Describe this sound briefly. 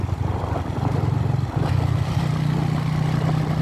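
Yamaha motorcycle's engine running steadily while riding along at an even speed, with road noise.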